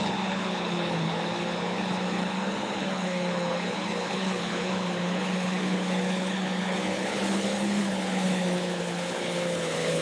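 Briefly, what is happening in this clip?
Hot farm class pulling tractor's diesel engine running flat out under load as it pulls a weight-transfer sled down the track, its pitch wavering a little as the load builds.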